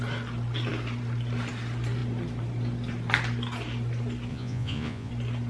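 Soft crunching and crackling of kettle corn being chewed, with scattered small clicks and one sharper click about three seconds in, over a steady low hum.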